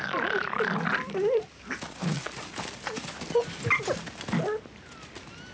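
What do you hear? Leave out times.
A puma and foxes snarling and yelping in a squabble over the puma's kill.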